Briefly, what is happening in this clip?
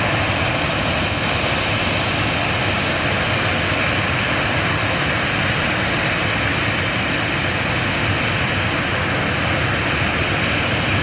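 Boeing 737 airliner's turbofan engines idling with a steady rushing noise and a faint high whine as the parked aircraft waits for its wheels to be chocked.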